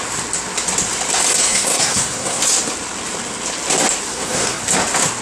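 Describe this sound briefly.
Ground beef and spinach frying in a skillet.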